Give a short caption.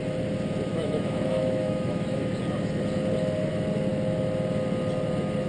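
Truck engine idling steadily, a constant hum that does not rise in pitch or level: the revs are not ramping up, and the cruise control switch meant to raise them is not responding.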